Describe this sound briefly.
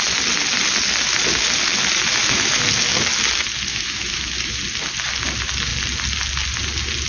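Freshly baked lasagna roll-ups sizzling in a glass baking dish straight from the oven: melted cheese and tomato sauce crackling with a dense hiss of fine pops.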